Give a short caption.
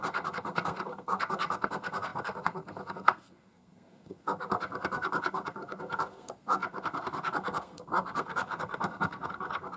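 Edge of a coin scraping the silver latex coating off a lottery scratchcard in quick back-and-forth strokes.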